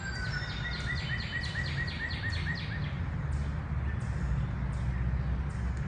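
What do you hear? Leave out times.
Woodland songbirds singing and calling.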